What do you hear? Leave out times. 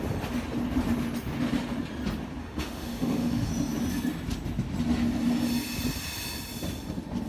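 Train running on rails, heard from aboard: a steady rumble with the clickety-clack of wheels over rail joints.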